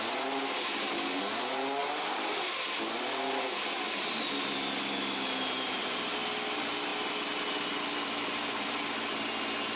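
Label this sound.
car engine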